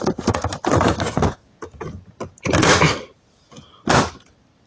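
Plastic exit sign faceplate and housing being snapped together and handled: a quick run of clicks and knocks, then two louder scraping rustles about three and four seconds in.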